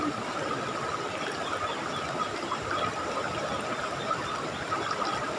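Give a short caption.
Shallow river running over rocks, a steady faint rush of water.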